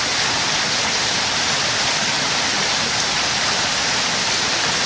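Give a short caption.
A steady, even hiss of background noise, strongest in the upper range and unchanging throughout, with no distinct event standing out.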